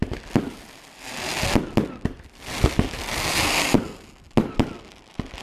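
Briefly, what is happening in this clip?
A consumer firework battery firing shot after shot.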